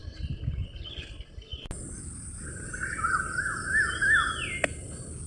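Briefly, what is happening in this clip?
Small birds chirping and singing in short, repeated phrases of rapid trills and rising and falling notes.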